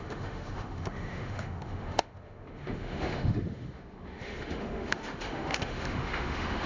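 Handling noise from a hand-held camera being carried while walking: a steady rustle and rumble of clothing and grip with scattered small clicks, and one sharp knock about two seconds in, after which it briefly goes quieter.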